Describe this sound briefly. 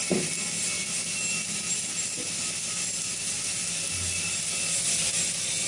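Electric arc welding: the arc's steady crackling hiss over a low steady hum, with an occasional sharp pop.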